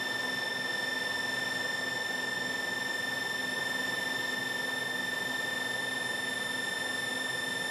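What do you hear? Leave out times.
Steady rushing air with a fixed high-pitched whine from the cooling of a 2 kW BLF189XRB FM broadcast amplifier running at full output.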